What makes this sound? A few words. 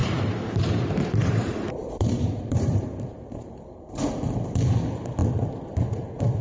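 basketball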